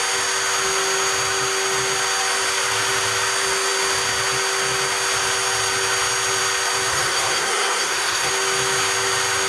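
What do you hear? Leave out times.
Stepcraft M1000 CNC router running with its spindle at a steady, high whine while cutting with an engraving bit. An uneven low hum runs beneath it.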